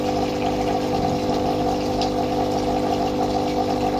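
Aquarium pump humming steadily.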